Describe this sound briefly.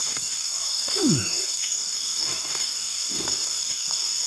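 Night insects chirring in a steady, continuous high chorus, with scattered small splashes and scrapes as a hand gropes in a flooded crab hole in the creek bank.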